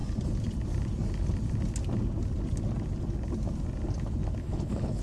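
Car driving slowly down a steep gravel road, heard inside the cabin: a steady low rumble of tyres rolling over loose gravel, with scattered small ticks of stones.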